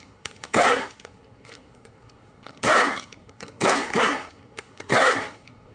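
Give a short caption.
Impact wrench fired in seven short bursts, each ending in a falling whine, backing out the valve body bolts of a TH400 automatic transmission.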